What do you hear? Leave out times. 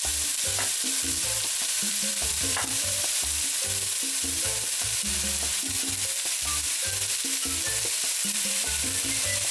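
Diced carrot, celery and onion frying in olive oil in a pot, with a steady sizzle, as pieces of raw ground beef are dropped in on top.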